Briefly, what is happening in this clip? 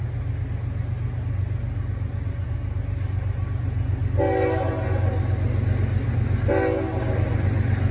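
CSX freight locomotive horn sounding three blasts.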